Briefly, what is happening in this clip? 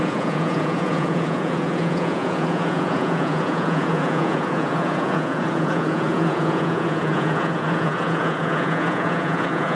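An 8-line V-fold facial tissue interfolding machine running.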